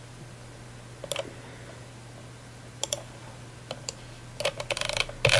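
Computer mouse and keyboard clicks while editing in Blender: single clicks and a pair in the first half, then a quick run of clicks near the end. A faint steady low hum runs underneath.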